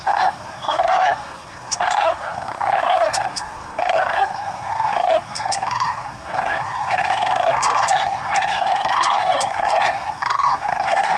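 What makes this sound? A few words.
sandhill crane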